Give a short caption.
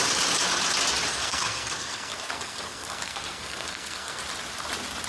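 Steady rain falling on the roof of a wooden hunting blind, heard from inside as a dense patter of drops.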